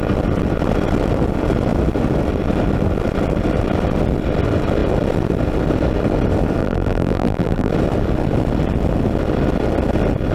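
Motorcycle riding at highway speed: a steady rush of wind on the microphone with the engine running evenly underneath, unchanging throughout.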